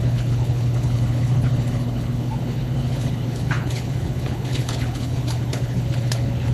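Steady low hum of a supermarket's refrigerated display cases and ventilation, with a few light clicks about halfway through and again near the end.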